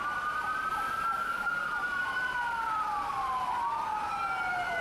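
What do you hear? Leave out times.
Emergency-vehicle sirens wailing, two or more overlapping out of step, each rising and falling slowly.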